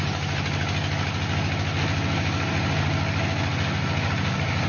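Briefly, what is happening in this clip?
Sawmill band saw running steadily with a low, even drone.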